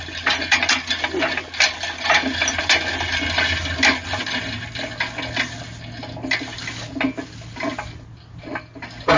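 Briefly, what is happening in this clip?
Irregular metallic clinks and rattles from a homemade scrap-metal crane as it is rolled and steered by hand.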